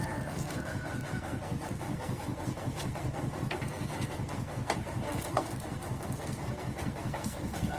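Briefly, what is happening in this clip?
An engine running steadily with a fast, even throb, with a few short chicken calls over it.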